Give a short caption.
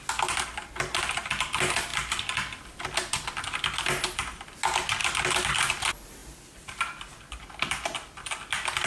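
Fast, continuous typing on a Keychron K4 wireless mechanical keyboard with Gateron Brown switches: a dense clatter of keystrokes, broken by a few short pauses.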